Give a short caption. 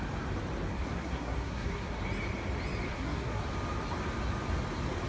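Steady rushing hiss of the Lincoln Center Revson Fountain's water jets spraying and splashing back into the basin, with a low rumble underneath.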